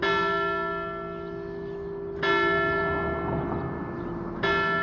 Rue Benoît Bressat, Niévroz, France - Bells at 10am
Bells, cars, bikes, birds.
Cloches, voitures, oiseaux et vélos.
Tech Note : Sony PCM-M10 internal microphones.